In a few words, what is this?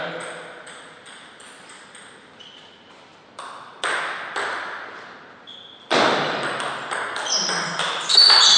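table tennis ball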